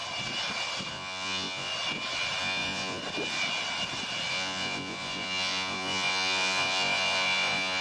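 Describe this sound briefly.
Antonov An-124-100's four D-18T turbofans running at low power as the freighter taxis, a steady high-pitched whine over a rumble.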